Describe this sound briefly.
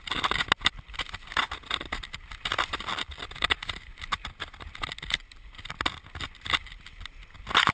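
Mountain bike descending a rough dirt and stone singletrack: tyres rolling over the trail, with frequent irregular clatters and knocks as the bike hits bumps and rocks.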